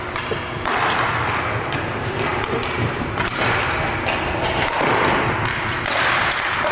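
Hockey play: sharp clacks and knocks of sticks and puck over a swelling, scraping hiss of skates on the rink surface.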